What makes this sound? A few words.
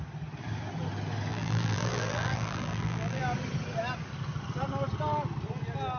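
motorcycle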